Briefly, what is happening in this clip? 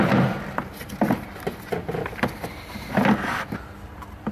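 Hard plastic knocks and clicks with some rustling as a new pleated paper air filter is slid and pressed into its plastic airbox by hand.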